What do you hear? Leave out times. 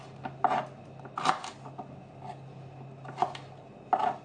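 Kitchen knife chopping onion and carrot on a plastic cutting board: about eight irregular, sharp knocks of the blade striking the board.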